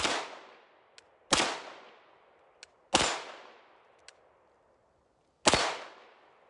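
Five single shots from a short-barrelled 9mm CZ Scorpion pistol (K conversion), fired at an uneven pace, each one a sharp crack with a long echoing tail. A faint tick follows each shot about a second later.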